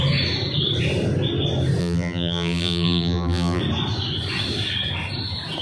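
Many small birds chirping and twittering at once, over a steady low rumble.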